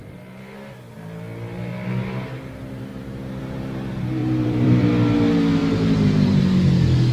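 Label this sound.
motorcycle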